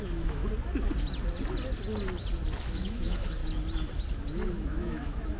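A small bird giving a quick run of high, repeated chirps, about four a second, starting about half a second in and stopping near the end. Faint voices of people talking are heard underneath.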